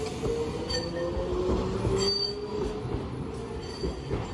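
Hiroden streetcar running on street track, with a whine from the wheels and running gear that rises slightly and then falls, and a few clicks from the rails.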